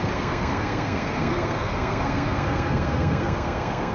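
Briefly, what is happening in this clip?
Steady city street noise: road traffic running nearby, an even rumble with no single event standing out.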